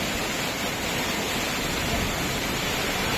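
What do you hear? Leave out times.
Rushing white water of a flooded mountain stream, a steady unbroken rush.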